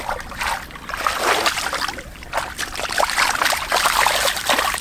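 Hands digging and scooping through wet mud in shallow water: a busy run of irregular splashes and squelches, thicker after about the first second.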